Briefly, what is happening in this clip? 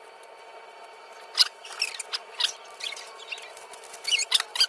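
Knife cutting and scraping into a yellowfin croaker's belly and skin on a paper towel over a glass dish: short crackly scrapes and clicks at irregular intervals, over a steady hum.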